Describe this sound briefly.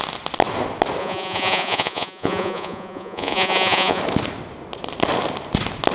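A 19-shot consumer firework barrage cake firing shot after shot.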